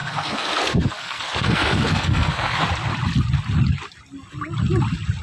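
Wind buffeting the microphone over sea water splashing and rushing along an outrigger boat's hull. The hiss eases about three seconds in.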